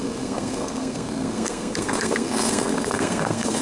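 Footsteps through grass: irregular light crackles and rustles that begin about one and a half seconds in, over a steady low hum.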